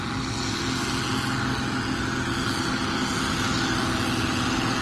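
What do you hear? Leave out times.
Old green John Deere tractor engine running with an even pulsing beat while hooked to the pulling sled.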